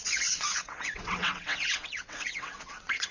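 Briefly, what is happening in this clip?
Budgerigars chattering during courtship.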